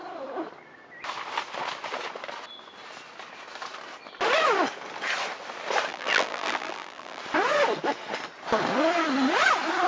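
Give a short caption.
Camouflage tent fabric and door flap being handled.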